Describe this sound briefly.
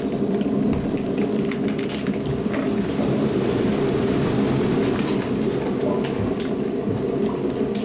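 Kitfort KT-679-1 electric kettle heating water close to the boil, its thermometer near 90 °C: a steady noise with many small crackles and clinks throughout.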